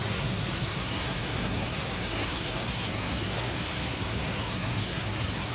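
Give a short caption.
Steady outdoor hiss with low, uneven wind rumble on the microphone and a few soft bumps.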